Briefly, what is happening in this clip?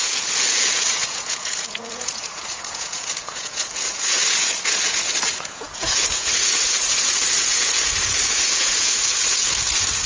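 Plastic bag rustling and crinkling in irregular bursts as fish are handled and coated in flour inside it.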